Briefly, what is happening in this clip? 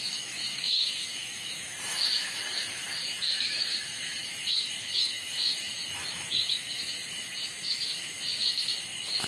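Crickets and other insects chirping in a dense, continuous chorus of quick repeated high chirps over a steady shrill. Now and then there is rustling and a few sharp knocks from someone moving through undergrowth.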